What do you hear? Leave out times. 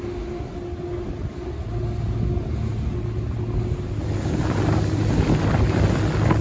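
Rigid inflatable boat's engine running with a steady hum.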